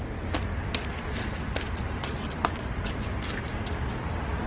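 Small hand trowel digging and scraping in damp compost and soil, with a scatter of short clicks and knocks against the plastic planter and bucket, over a steady low background rumble.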